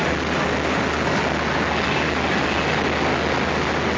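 Diesel locomotive engine running steadily at close range: a loud, even mechanical din with a constant low hum underneath.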